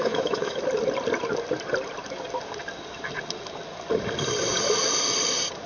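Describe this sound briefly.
Scuba diver breathing through a regulator underwater.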